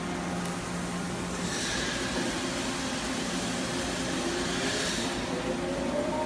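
O-M TM2-12N CNC vertical turning machine running with a steady mechanical hum. About two seconds in a hiss starts and lasts roughly three seconds, and near the end a whine rises in pitch.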